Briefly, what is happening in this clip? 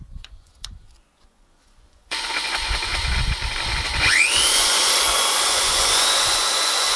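Electric drill with a thin bit pre-drilling pilot holes for hinge screws in wood.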